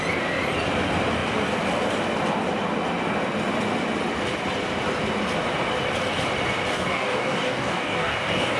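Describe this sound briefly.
Freight train of container flat wagons rolling past at close range: a steady rumble of wheels on rail with a thin, steady high-pitched wheel squeal over it.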